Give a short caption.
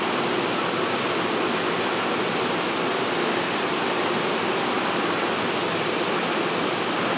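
Steady loud running noise of an NJ Transit bilevel commuter train standing at an underground station platform.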